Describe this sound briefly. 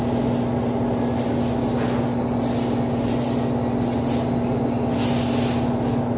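A steady electrical hum, one low tone held constant with fainter tones below it, over a faint hiss.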